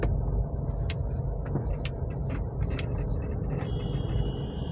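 Honda car driving at steady cruising speed in a high gear, heard from inside the cabin: a steady low rumble of engine and road noise, with light ticks about once a second and a steady high tone for the last second or so.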